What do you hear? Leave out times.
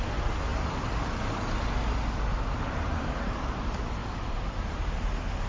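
Road traffic on a town street: car engines running and vehicles moving past close by, a steady low rumble with tyre noise.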